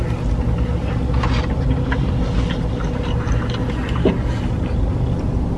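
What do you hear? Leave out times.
A car's engine idling, a steady low hum heard from inside the cabin, with soft chewing and mouth clicks as a breakfast slider is eaten.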